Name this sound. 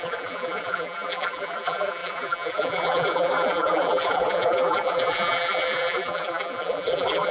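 water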